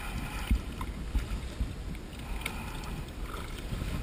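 Low rumble of wind on the microphone and water lapping at the hull of a boat sitting on the water, with one dull thump less than a second in and a few faint ticks later.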